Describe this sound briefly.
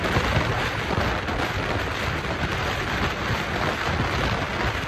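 Freight train rolling past close by.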